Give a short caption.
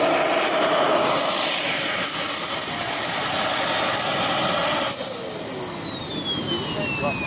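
Kingtech K140 model jet turbine in an F1 Fortune RC jet running as it taxis, a high whine over a rushing jet noise.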